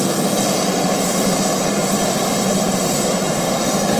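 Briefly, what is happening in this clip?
V-22 Osprey tiltrotor on the ground with a turbine running steadily, an even loud rush with a faint whine, while its rotor blades fold up for stowage.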